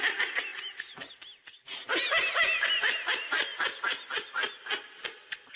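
High-pitched laughter in two long bouts of rapid giggles, about five to a second, with a short pause after about a second and a half.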